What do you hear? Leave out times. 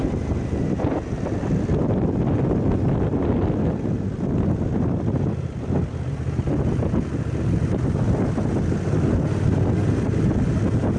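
Aprilia Caponord 1200 motorcycle ridden at low road speed, its 90° V-twin engine running under steady wind noise buffeting the camera microphone.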